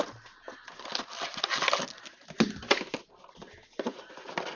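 A foil trading card pack crinkling and tearing as it is opened and handled, with many small sharp crackles and clicks.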